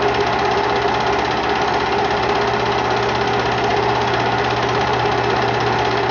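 8 mm movie projector running: a steady, fast, even clatter of the film-advance mechanism over a constant motor hum.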